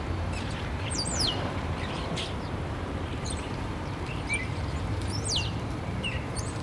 Mermaid Avenue, sound of birds.
Zoom H4n
NY, USA, 8 November 2016, ~16:00